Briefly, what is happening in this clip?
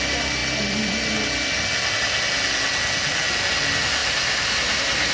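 Electric drill running steadily, spinning a laminated rod handle on a steel rod.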